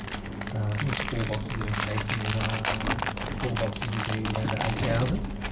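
Cellophane wrapper of a basketball trading-card pack crinkling as it is peeled open and pulled off the cards by hand, in many small crackles.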